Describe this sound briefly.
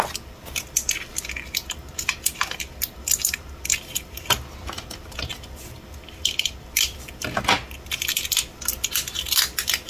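Scattered sharp clicks, taps and short rustles of hands handling a roll of washi tape.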